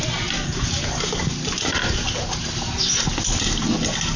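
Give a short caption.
Month-old Belgian Malinois puppies eating from a steel bowl and a ceramic plate: the dishes clink and scrape against the concrete floor as the puppies push at them.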